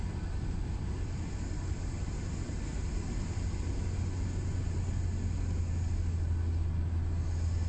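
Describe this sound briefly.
BMW E36 driving, engine and road noise picked up by a dashcam inside the car: a steady low drone.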